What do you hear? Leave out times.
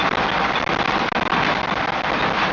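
Land Rover Series III 109 breakdown truck driving along, heard from inside the cab: steady engine and road noise with many small clicks and rattles throughout.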